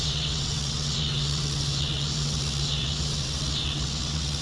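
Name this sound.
insects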